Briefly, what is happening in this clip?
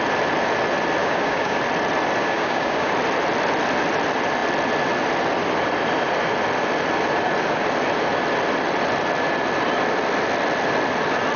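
Helicopter in cruise flight heard from inside the cabin: a loud, constant engine and rotor noise with a thin, steady high whine on top.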